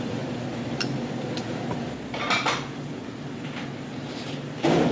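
Metal spoon and chopsticks clinking against stainless steel bowls and tableware while eating, a few light clicks followed by a louder knock near the end.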